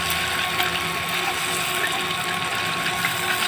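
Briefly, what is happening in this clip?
Steady sizzle and small crackles from food cooking in a wok over a wood fire, with a faint steady hum underneath.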